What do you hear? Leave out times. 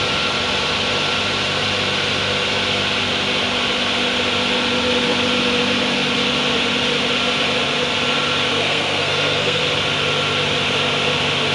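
FAWDE six-cylinder diesel engine running steadily at a constant speed during a full-throttle load test, a continuous even engine note with no change in pitch.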